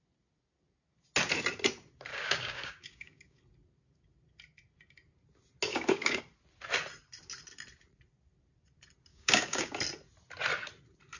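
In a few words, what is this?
toy cars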